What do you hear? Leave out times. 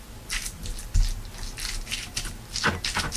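A wooden spoon knocking and scraping in a wooden bowl as rice and stir-fried gopchang are mixed: irregular soft knocks and clicks throughout.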